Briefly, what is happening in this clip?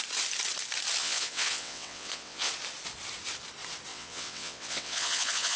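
Crunching and rustling of dry leaf litter being scooped up by hand.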